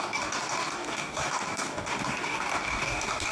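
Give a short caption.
Crinkly plastic packaging being handled and rustled: a dense, irregular run of rapid crackles.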